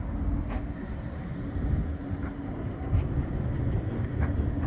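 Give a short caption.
Bombardier Flexity 2 tram running along street track as it approaches and passes, a steady low rumble with a faint low hum.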